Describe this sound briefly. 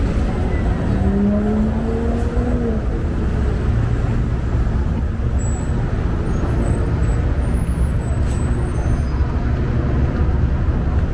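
City street traffic: a steady low rumble of cars and other vehicles on a busy avenue.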